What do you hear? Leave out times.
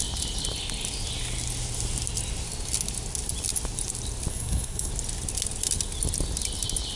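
Campfire crackling: irregular sharp pops and snaps from burning wood over a low steady rumble.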